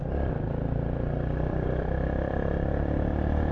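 Motorcycle engine running under way, growing gradually louder as the bike picks up speed.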